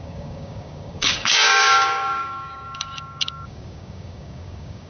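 A PCP air rifle fires once, and a split second later the pellet strikes a steel target, which rings with several clear tones fading over about two seconds. A few light clicks follow about a second later.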